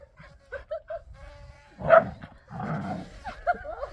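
A dog whining in thin, high notes, with one loud bark about two seconds in.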